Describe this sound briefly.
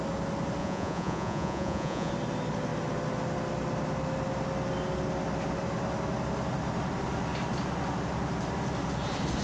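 Cabin of an articulated MAN Lion's City G bus under way, with its MAN E2876 CNG engine and ZF Ecolife six-speed automatic gearbox.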